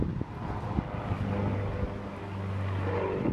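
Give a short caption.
Scattered light taps and clicks.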